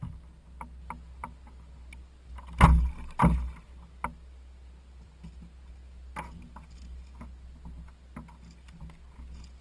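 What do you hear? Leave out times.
Scattered knocks, clicks and rattles on a plastic fishing kayak's hull and gear as a caught flounder is handled and unhooked, over a low steady rumble.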